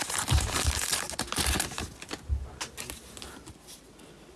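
Foil trading-card pack wrapper being torn open and crinkled for about two seconds, then going much quieter with a few faint clicks and rustles as the cards are handled.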